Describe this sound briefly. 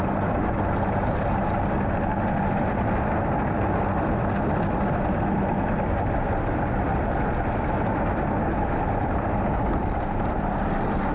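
Snowmobile engine running steadily at cruising speed while towing a loaded sled.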